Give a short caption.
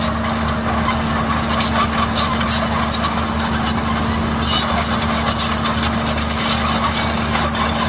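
Komatsu D31A crawler bulldozer's diesel engine running steadily under load, with track clatter as it pushes soil.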